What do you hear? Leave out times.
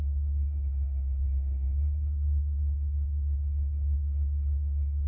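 Komatsu PC138UC excavator's diesel engine running steadily, heard from inside the cab as a heavy low drone.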